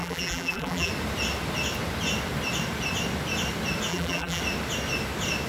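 A steady run of short high chirps, about three a second, from a small animal in the background, over a low even hiss.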